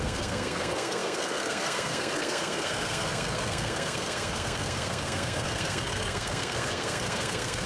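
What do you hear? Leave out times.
Boeing PT-17 Stearman's seven-cylinder Continental R-670 radial engine idling just after start-up, running loud and steady with the propeller turning.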